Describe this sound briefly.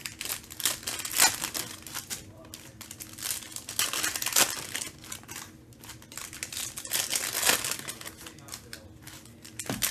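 Panini Select basketball hobby box and card packs being torn open by hand.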